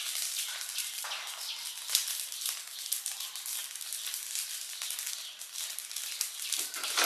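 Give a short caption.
Oil-soaked rubbish pile burning with a dense, steady crackle.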